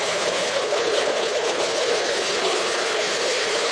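O-gauge model trains running on three-rail track: a steady, even rumble of wheels and motors.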